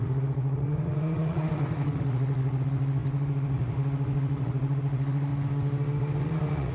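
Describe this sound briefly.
Snowmobile engine running at low speed, its pitch rising and falling gently with the throttle.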